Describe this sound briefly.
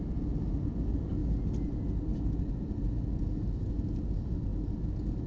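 Steady cabin noise of an Airbus A320 in flight, heard inside the cabin at a window seat beside the wing: engine drone and rushing airflow with a steady low hum running through it.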